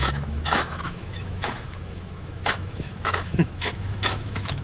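Sharp knocks and clicks at irregular intervals, about seven of them: a metal digging tool striking hard stone.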